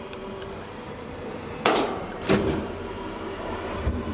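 Hydraulic elevator: two sharp clunks about half a second apart midway through, the door shutting and latching, over a steady hum. Near the end the hum swells as the drive starts up.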